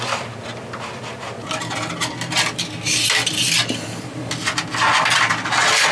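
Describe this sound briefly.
Hard 3D-printed PLA plastic parts being handled on a wooden workbench: light clicks and knocks.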